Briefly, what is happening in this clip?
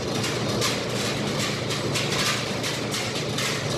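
A steady low machine hum under a continuous, irregular clatter of small knocks and rattles, in keeping with metal being handled on a scaffold.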